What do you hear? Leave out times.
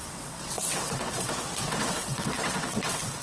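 A laptop LCD panel and its screen lid being handled as the panel is taped back in place.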